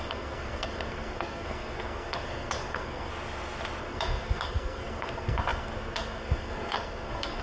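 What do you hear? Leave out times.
A small hand roller with a wire handle being worked along the edge of a clay slab on a hump mold, giving irregular light clicks and taps over a steady background hiss.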